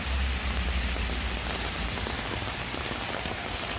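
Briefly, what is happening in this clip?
Steady rain falling and splashing on surfaces, an even hiss throughout, with a low rumble that comes and goes underneath.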